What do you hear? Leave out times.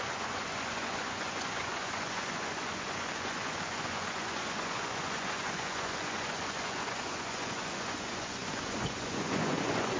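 Heavy downpour: rain falling steadily on leaves and a wet path.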